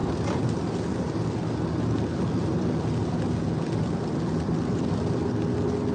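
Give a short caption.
Steady road and engine noise inside the cabin of a moving car, an even rumble that holds level throughout.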